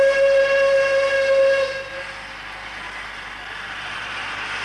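Steam locomotive whistle blowing one long, steady blast that fades out about two seconds in. A steady hiss of escaping steam follows.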